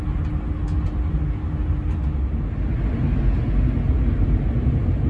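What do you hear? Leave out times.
Steady low rumble of a stationary GWR Castle Class High Speed Train, heard from inside a passenger coach.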